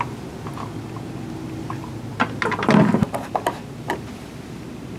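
Handling noise as a clear prismatic lens is fitted back onto a parking-garage light fixture: light clicks and scrapes, a cluster of knocks with one loud sharp knock about three seconds in as the lens seats on the housing, then faint clicks of a screwdriver on a rim screw.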